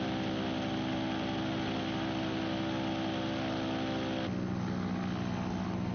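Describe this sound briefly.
Flexwing microlight trike's engine and propeller running steadily, the drone changing in pitch at each of several cuts.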